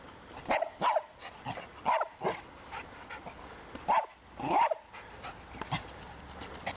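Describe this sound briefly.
Poodles barking in short, sharp barks.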